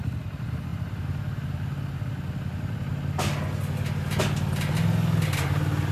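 ATV engine running as the quad is ridden toward the trailer, its note rising a little about five seconds in. A few sharp knocks and clanks come through over the middle of the stretch.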